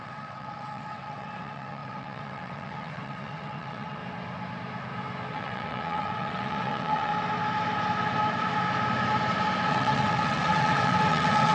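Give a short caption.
Freight train with diesel locomotives approaching and passing: the engines' low rumble and a steady high whine grow louder as they near.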